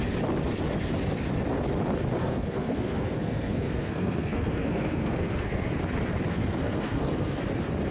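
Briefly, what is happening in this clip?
Steady road and wind noise from a vehicle travelling at highway speed, with wind rushing over the microphone.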